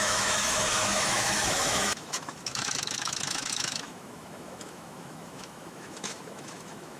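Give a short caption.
Vertical band saw cutting sheet aluminium, a steady hiss of blade on metal over the machine's running hum.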